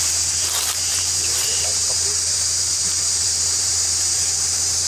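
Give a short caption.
Insects trilling in a steady high-pitched chorus, over a low steady hum.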